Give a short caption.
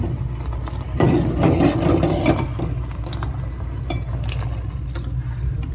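Metal spoon stirring liquid rasam in a metal pot, scraping and clinking against the pot's sides.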